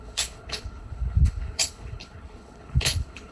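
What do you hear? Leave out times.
Small clicks and knocks from a vintage wristwatch being handled.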